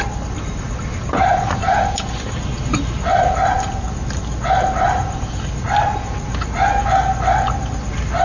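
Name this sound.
dog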